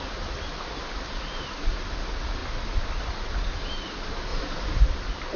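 Water of a small canal running steadily, an even rushing noise. A faint short high chirp recurs about every two seconds, and a few low bumps come near the end.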